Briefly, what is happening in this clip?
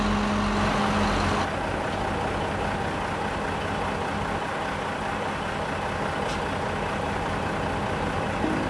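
Heavy diesel engines of mobile cranes and a lowboy tractor-trailer running steadily.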